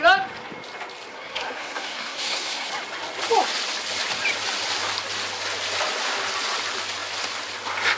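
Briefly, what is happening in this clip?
Water sloshing and splashing in a tipped cement mixer drum.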